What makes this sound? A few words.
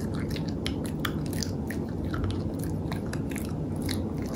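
dog chewing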